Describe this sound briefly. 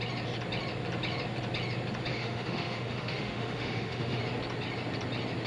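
Sound spectrograph running as it draws a spectrogram on the paper on its drum: a steady hum with a fast, even clicking.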